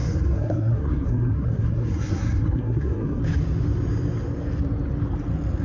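Kayak paddle strokes splashing every couple of seconds, over a steady low rumble with a droning hum.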